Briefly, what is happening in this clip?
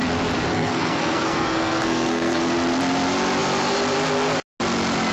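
Late model stock car's V8 engine heard from inside the cockpit at racing speed, very loud.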